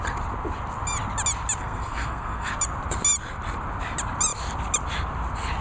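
Two small pug-cross dogs, a jug and a chug, playing tug-of-war over a rope toy, with a series of short high-pitched squeaks, the loudest about three seconds in.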